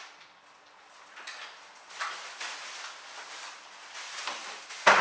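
A flat's front door being pushed shut and handled at the lock, ending in one loud clunk about five seconds in. Before it come a few seconds of soft rustling from a plastic carrier bag and shuffling feet.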